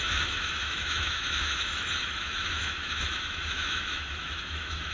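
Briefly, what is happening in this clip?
Wind rushing over the microphone of an action camera on a moving motorcycle, with the engine underneath.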